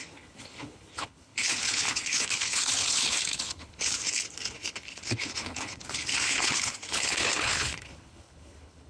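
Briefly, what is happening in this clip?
Cardboard shoebox handled and its lid lifted, with a couple of sharp knocks.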